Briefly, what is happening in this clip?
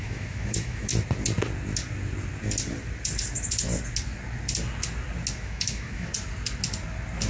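Hummingbirds giving short, high chip notes at irregular intervals.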